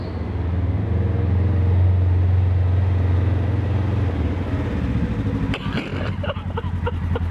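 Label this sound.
UTV engine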